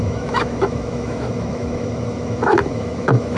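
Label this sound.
embroidery needle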